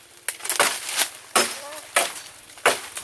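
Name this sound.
machete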